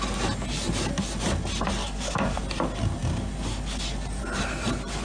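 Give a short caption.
A cloth being rubbed and wiped around inside the plastic drain-pump filter housing of a Beko washing machine: faint rubbing, with a few sharp knocks.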